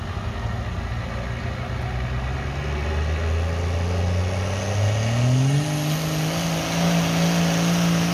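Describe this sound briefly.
Dodge Ram pickup's turbocharged Cummins diesel pulling a weight-transfer sled under full load.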